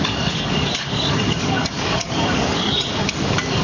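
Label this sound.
spatula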